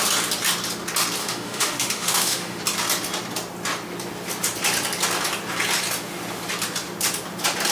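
Spatula scraping and tapping in a parchment-lined baking dish while a sticky layer of sweetened condensed milk is spread into the corners: irregular short scrapes and taps, one or two a second, over a low steady hum.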